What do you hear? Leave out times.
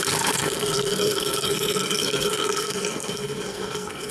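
Kitchen faucet running cold water in a steady stream into a stainless steel sink.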